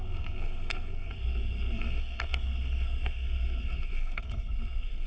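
Honda Pioneer 1000-5 side-by-side driving through snow, its engine running under a heavy low rumble, with scattered sharp clicks.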